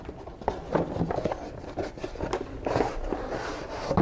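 Cardboard box and packaging being handled and opened: faint scrapes, rustles and light clicks of card, with a louder knock near the end.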